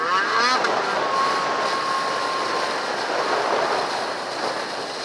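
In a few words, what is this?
snowmobile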